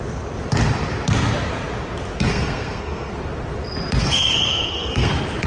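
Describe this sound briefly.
A ball game on a hard indoor court.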